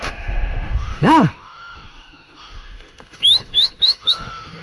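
A flock of sheep bleating, many overlapping calls, with one loud close call about a second in. Past the middle come four short, sharp whistles in quick succession, each rising in pitch, louder than the bleating.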